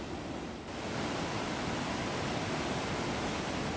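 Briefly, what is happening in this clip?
Steady rush of a large waterfall and river rapids in monsoon flood, with no pitched sound in it; the tone of the rushing water shifts several times.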